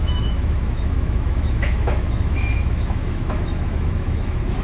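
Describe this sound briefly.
Volvo B9TL double-decker bus under way, heard from inside its upper deck: its 9-litre engine and the road give a steady low drone.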